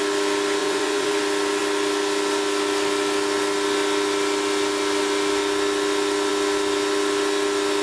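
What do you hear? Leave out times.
Small electric pressure washer running: a steady two-note hum with the hiss of its water jet spraying a concrete floor.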